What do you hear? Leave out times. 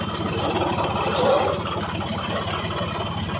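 Tractor engine running steadily at a low, even speed, powering a borewell pipe-lifting machine.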